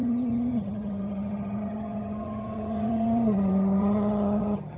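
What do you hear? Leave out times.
Rally car engines revving hard as cars race along gravel stages, the pitch climbing and dropping again and again with each gear change and lift.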